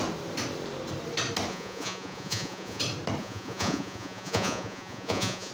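Heavy butcher's cleaver chopping goat ribs into pieces on a wooden chopping block: repeated sharp chops at an uneven pace, roughly one every half second to second.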